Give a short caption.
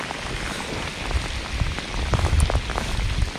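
Heavy rain falling on a lake surface and rocky shore: a steady hiss dotted with sharp ticks of nearby drops.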